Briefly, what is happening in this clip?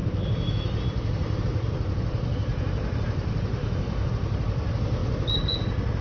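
Single-cylinder motorcycle engine running steadily under the rider, with wind and road rumble. Brief horn toots from surrounding traffic sound several times.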